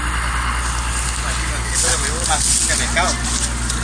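Muddy floodwater rushing steadily through a freshly dug earth drainage channel.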